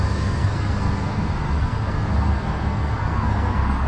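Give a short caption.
Steady city traffic noise: a low rumble of vehicles running on nearby streets.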